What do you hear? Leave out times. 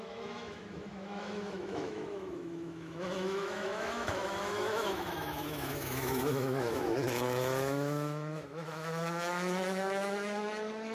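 Rally car's engine at full throttle on a twisting uphill stage, its note rising and falling with the throttle and gear changes.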